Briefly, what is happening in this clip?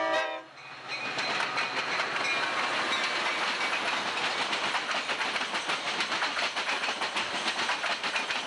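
Amtrak passenger train behind an EMD F40PH diesel locomotive: the engine hum grows as it approaches.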